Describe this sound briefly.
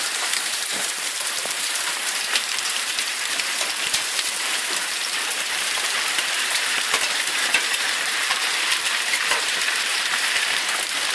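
Heavy rain mixed with hail pouring down: a loud, steady hiss dotted all through with many small sharp ticks of hailstones striking.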